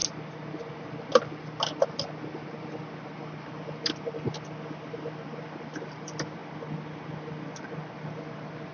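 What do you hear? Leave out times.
Scattered small clicks and taps, about eight in all, as gloved hands handle a laptop's LCD panel, its display cable and the bare motherboard, over a steady low hum.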